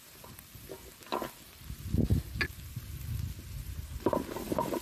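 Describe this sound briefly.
Wooden spatula scraping and stirring chicken frying in a large aluminium pan over a wood fire, over a steady sizzle.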